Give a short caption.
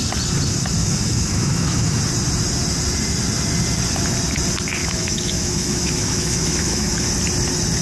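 A cat chewing wet food and kibble from a metal bowl close up, with scattered small clicks, over a steady high insect drone and a low rumble.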